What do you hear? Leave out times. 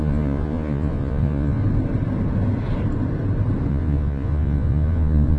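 A car driving along, heard from inside the cabin: a steady low rumble of engine and road noise.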